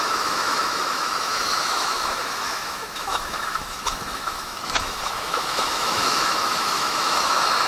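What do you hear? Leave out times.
Ocean surf washing and breaking in the shallows, a steady wash heard muffled through a waterproof camera housing.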